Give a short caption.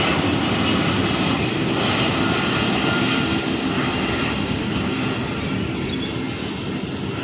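Jet airliner flying overhead.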